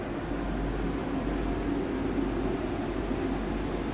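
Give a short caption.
Steady loud hum and whir of a standing Vande Bharat Express electric trainset, its air-conditioning and equipment ventilation running, with a low droning tone.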